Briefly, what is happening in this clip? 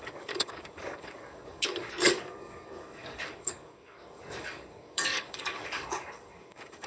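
Scattered light metallic clicks and taps as an aluminium part is centred in a three-jaw lathe chuck: hands and a chuck key tapping the part and loosening and retightening the jaws.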